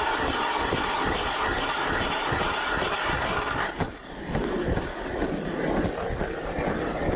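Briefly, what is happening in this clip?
Ice auger drilling a hole through lake ice: a steady grinding run.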